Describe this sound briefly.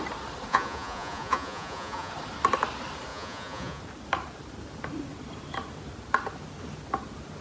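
Spoon clicking and scraping against a steel bowl while mango is mashed with milk: faint, irregular light clicks, a dozen or so.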